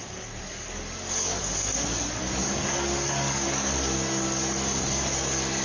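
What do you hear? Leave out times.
Wind and handling noise with scattered clicks.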